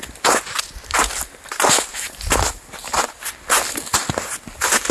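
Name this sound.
footsteps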